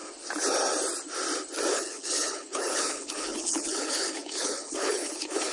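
A person panting hard in quick rhythmic breaths, about two a second, with the motorcycle engine no longer running.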